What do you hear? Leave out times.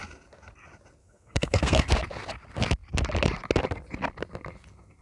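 Handling noise from a plastic Bluetooth neckband and its earbuds being picked up and fiddled with: irregular clicks, taps and rustles. It comes in two busy spells with a quieter gap between them, marked by a single sharp click.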